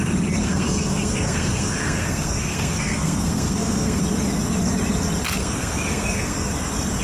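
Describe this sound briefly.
Outdoor scrubland ambience: a steady high drone of insects with scattered short bird calls and a low rumble.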